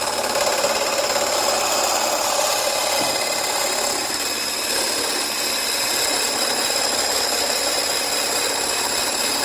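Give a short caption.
Cuisinart variable-speed hand blender with a whisk attachment whipping liquid egg whites in a plastic beaker.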